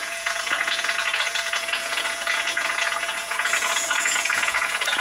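CO2 from a gas bottle flowing into a pressure fermenter of cider: a faint hiss with rapid, irregular fizzing and crackling as the fermenter is pressurised toward 15 psi.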